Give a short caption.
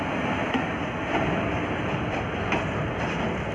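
Twin Indian Railways electric locomotives and their train passing close by: a steady rumble of wheels on rail with a motor hum.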